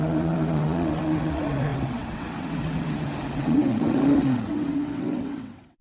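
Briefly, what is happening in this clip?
Suzuki Samurai's 1.6-litre G16A engine running steadily through a river ford with water splashing.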